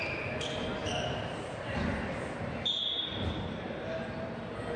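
Voices echoing in a gymnasium during an indoor volleyball game, with a volleyball thudding on the hardwood floor a couple of times and short high squeaks, like sneakers on the court.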